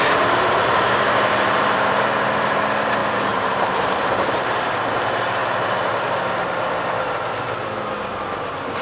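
Volvo VN 880 semi-tractor running bobtail, heard from inside the cab: a steady engine drone under road and wind noise while cruising.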